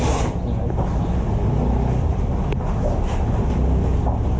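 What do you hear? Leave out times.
A steady low rumble.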